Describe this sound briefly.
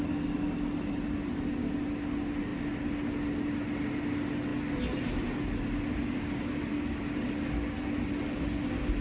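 Cat 320 hydraulic excavator's diesel engine and hydraulics running steadily with a constant hum, heard from inside the operator's cab while it digs, with a few faint knocks.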